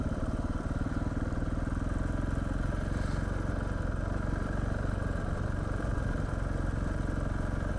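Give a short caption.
KTM 690 single-cylinder four-stroke trail bike engine running at low speed on a rough track, heard from on the bike.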